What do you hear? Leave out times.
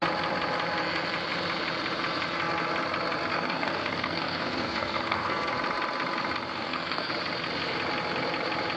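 A Chevrolet C7500 truck's V8 diesel engine idling steadily.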